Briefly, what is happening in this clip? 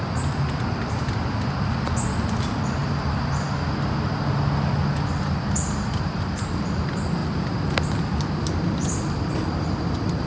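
Outdoor summer ambience.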